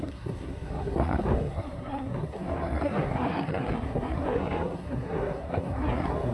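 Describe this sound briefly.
Demolition excavator working on a wrecked concrete building: diesel engine rumbling under a continuous, irregular crunching and clattering of breaking concrete and falling debris. Wind buffets the microphone.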